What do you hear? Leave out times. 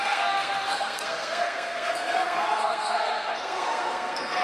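A basketball being dribbled on a hardwood court in a large, echoing gym, under a continuous din of several voices calling out at once.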